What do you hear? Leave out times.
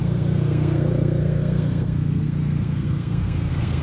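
Motor scooter riding through city traffic: its small engine running steadily under wind and road noise, with other motorcycles and traffic around.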